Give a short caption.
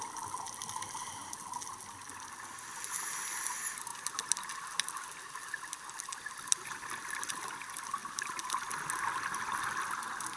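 Underwater sound of a scuba diver breathing through a regulator.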